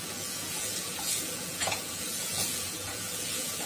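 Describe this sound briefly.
Shredded cabbage, carrot and onion sizzling steadily in a pan on a low flame, stirred with a wooden spatula that scrapes across the pan a handful of times at irregular moments.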